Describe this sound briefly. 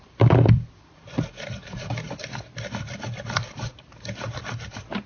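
Small clicks, taps and rubbing of hands and small tools working on the opened mechanism of a Sony EX999 cassette player.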